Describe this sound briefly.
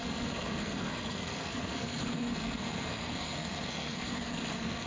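Freight train cars rolling past on the rails, a steady even noise of wheels on track.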